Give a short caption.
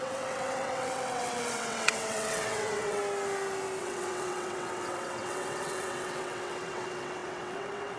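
Electric RC P-47's Turnigy 4260 brushless motor and propeller whining in flight.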